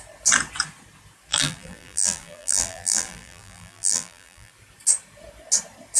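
Computer mouse clicking, about ten short, sharp clicks at an uneven pace.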